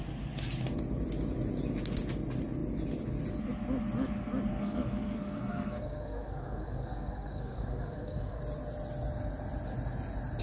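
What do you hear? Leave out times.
Insects chirring in a steady high drone.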